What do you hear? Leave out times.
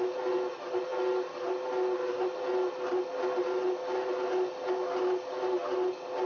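Milling machine running a slitting saw at low speed, about 82 rpm, cutting into a metal block.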